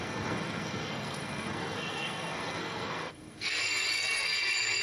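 Steady noise of a car engine running at the kerb with street sound, then about three and a half seconds in an electric doorbell rings for about a second and a half and cuts off.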